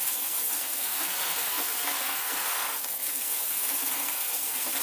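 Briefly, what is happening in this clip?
Coins pouring and clinking in a dense, continuous cascade.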